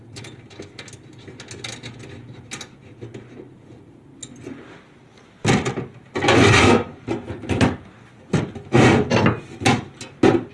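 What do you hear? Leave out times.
Thin sheet-metal stove parts and small screws and nuts being handled while the stove door is screwed on: intermittent clinks, rattles and scraping of metal, with a few louder clatters scattered through.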